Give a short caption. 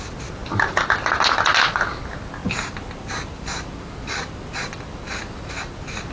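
A motor-driven power tool runs steadily with a few whining tones.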